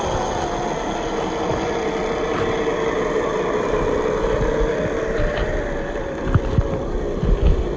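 Whine of an Axial SCX10 III RC crawler's brushed 540 motor and gearbox under drive, a steady pitched whine that rises slightly in pitch past the middle. A few sharp knocks near the end.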